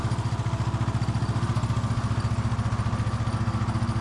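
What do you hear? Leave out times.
Farm tractor's diesel engine heard from inside the cab while pulling a ridger.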